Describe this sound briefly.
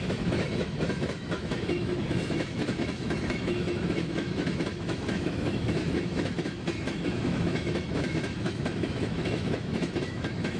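Empty coal cars rolling past, their wheels clicking rapidly over the rail joints.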